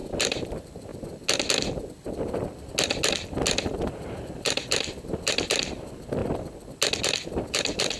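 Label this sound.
rifle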